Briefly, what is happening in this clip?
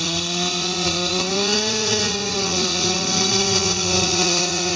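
Two-stroke chainsaw held at high revs while it cuts into a wooden log for a carving.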